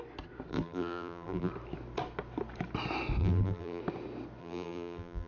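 Handling noises of a teleprompter hood being fitted onto a camera: scattered sharp clicks and taps, with a dull bump and a short breathy noise about three seconds in.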